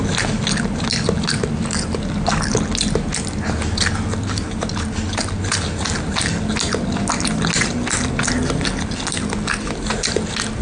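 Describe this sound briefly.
Close-miked eating: chewing and biting.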